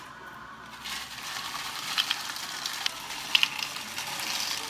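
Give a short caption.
Ice cubes rattling in a plastic scoop and being tipped into plastic cups.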